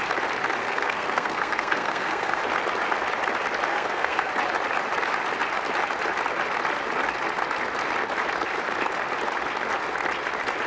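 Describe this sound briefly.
A large crowd of guests applauding steadily, many hands clapping together in an even wash.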